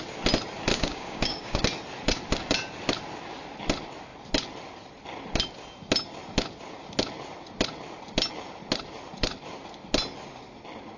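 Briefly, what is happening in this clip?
Type 56 rifle fire (an AK-pattern 7.62×39 mm rifle).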